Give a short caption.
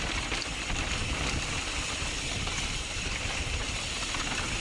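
Mountain bike rolling fast down a rutted dirt singletrack: a steady loud rush of wind on the microphone with tyre rumble and small rattling clicks from the bike.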